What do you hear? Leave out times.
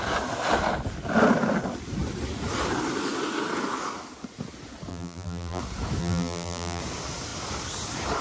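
Skis sliding and scraping over groomed snow, the hiss swelling and easing with the turns, with wind buffeting the microphone.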